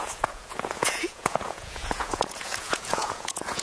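Footsteps walking on a snow-covered path: an uneven run of short, crisp steps.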